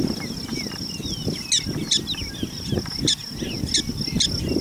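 Short, sharp chirping calls starting about one and a half seconds in and repeating roughly every half second, over a steady high-pitched drone and a low rumble of wind on the microphone.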